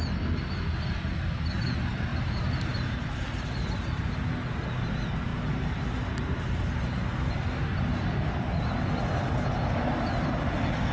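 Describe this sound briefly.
A large engine running steadily with a low rumble, and small birds chirping over it.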